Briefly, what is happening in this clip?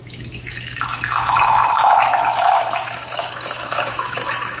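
Freshly boiled water poured from a stainless-steel electric kettle into a mug.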